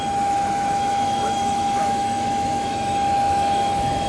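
Turbine of a parked business jet running: a steady rush with one constant high whine over it.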